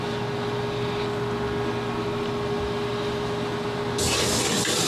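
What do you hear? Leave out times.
Datron CNC mill running a tool change: a steady machine hum with a faint constant tone.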